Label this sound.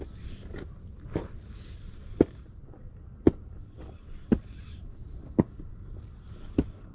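footsteps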